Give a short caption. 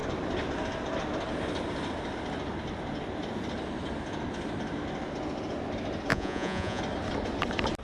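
Loud, steady outdoor rumble with no clear voices.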